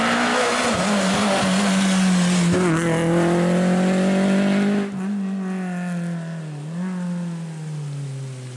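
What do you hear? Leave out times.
Rally cars' engines at full throttle on a tarmac special stage, one car after another. The engine note climbs and holds high through two long loud stretches, dipping in pitch between them as the cars lift off and brake into the bend.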